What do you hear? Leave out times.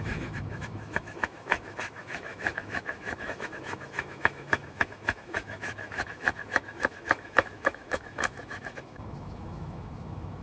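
A blade being batoned down into a green-wood stick to split away wood and flatten it.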